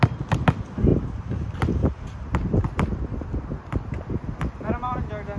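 A volleyball being hit and bounced, a series of sharp slaps at irregular intervals, some close together. A brief voice follows near the end.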